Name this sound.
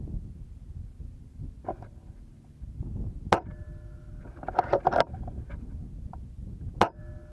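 air rifle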